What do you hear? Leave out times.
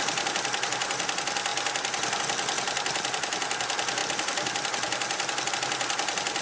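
Richpeace computerised embroidery machine stitching at speed: a rapid, even clatter of needle strokes over a constant whine.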